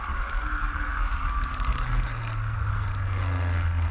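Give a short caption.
Racing kart engine heard from on board, its pitch rising repeatedly as it accelerates along the straights and dropping back for the corners, over a steady low rumble.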